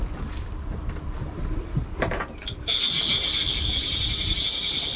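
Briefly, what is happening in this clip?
Outboard boat motor running at slow trolling speed.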